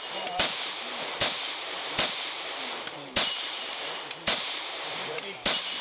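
Rapid pistol shots, seven in all at roughly one a second, fired at pin targets. After some of the shots a thin ringing tone lingers, as from a struck metal target.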